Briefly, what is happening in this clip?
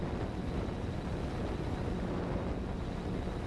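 3DR Solo quadcopter's motors and propellers humming steadily, the pitch shifting now and then as the motors change speed, over a loud rushing of wind on the microphone.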